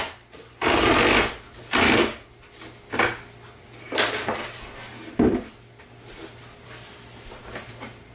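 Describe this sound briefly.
Large cardboard box being unpacked: a run of short scraping and sliding noises as the printed outer cardboard sleeve is pulled up and off the shipping box.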